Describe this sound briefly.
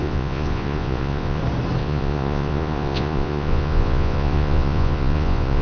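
Idling diesel engines of fire apparatus giving a steady low rumble, with indistinct voices of crews mixed in.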